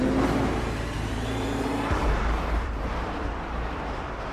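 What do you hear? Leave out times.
Porsche 911 Turbo turbocharged flat-six engines accelerating hard, the engine note climbing and dropping back several times as the cars shift up through the gears.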